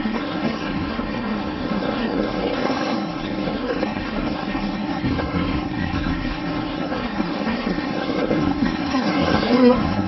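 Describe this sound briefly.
Shallow seawater swishing and washing around the legs of someone wading, under a faint steady drone.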